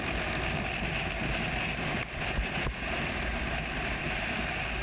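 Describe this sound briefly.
Racing kart engine running hard, heard from on board the kart.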